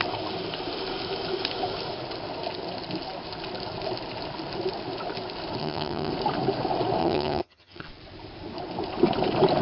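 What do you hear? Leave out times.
Underwater recording of scuba exhaust bubbles and regulator breathing.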